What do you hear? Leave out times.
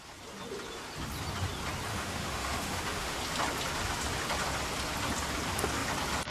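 Steady rain falling, with scattered individual drops pattering.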